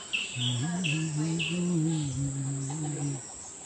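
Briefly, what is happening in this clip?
Insects drone steadily outdoors, with short chirps repeating in the background.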